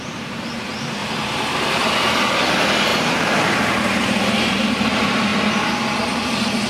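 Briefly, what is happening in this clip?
A motor vehicle running past.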